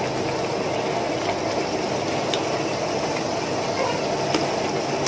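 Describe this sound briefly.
Samosas deep-frying in hot oil in a steel pan, just put in and still pale: a steady bubbling sizzle.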